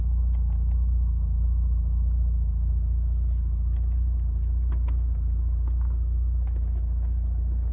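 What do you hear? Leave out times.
1994 Mazda RX-7's twin-turbo 13B rotary engine idling steadily, low and even, heard from inside the cabin. A few light clicks sound over it now and then.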